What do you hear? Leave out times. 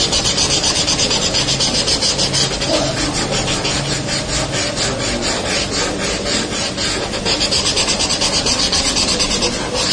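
Graphite pencil shading on drawing paper: fast back-and-forth strokes and rubbing, a faint continuous scratchy rasp.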